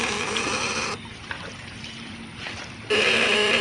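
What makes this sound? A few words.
fish shocker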